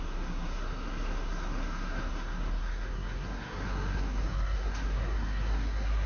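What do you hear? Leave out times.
Motor vehicle engine running steadily with road and wind rumble, heard close up from a vehicle creeping alongside a climbing cyclist, with a steady high whine over the top.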